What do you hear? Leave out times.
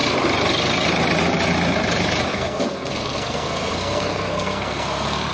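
Sonalika DI 745 tractor's diesel engine running steadily.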